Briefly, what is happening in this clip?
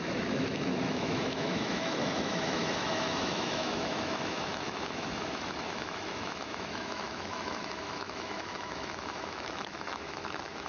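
BLS Ae 4/4 electric locomotive and its historic coaches rolling past slowly on the rails.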